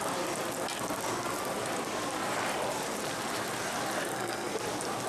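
Green-tea hotteok sizzling in oil on a griddle, a steady frying hiss, with one sharp tap about half a second in.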